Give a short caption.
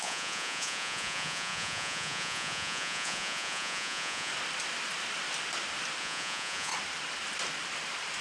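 Steady hiss of rain falling on the building, with a few faint scattered clicks and taps from small objects being handled.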